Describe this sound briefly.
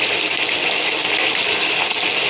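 Marinated chicken pieces deep-frying in hot oil in a kadai: a steady, loud sizzle peppered with many small pops and crackles.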